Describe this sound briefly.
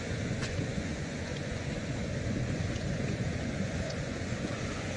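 Steady wind noise buffeting the microphone, a low even rumble, with a few faint ticks.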